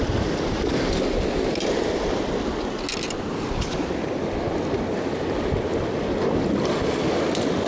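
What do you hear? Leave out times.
Sea surf washing over shoreline rocks, with wind buffeting the microphone in low thumps.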